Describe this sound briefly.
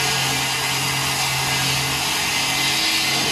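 Power tool running steadily.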